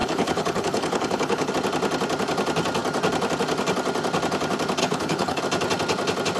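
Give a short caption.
Brother PE800 single-needle embroidery machine. A few scattered clicks and a low hum come first.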